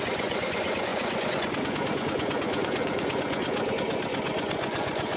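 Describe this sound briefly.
Field Marshal 12 HP single-cylinder Lister-type diesel engine with twin flywheels running steadily just after its first start, with an even, rapid knocking beat.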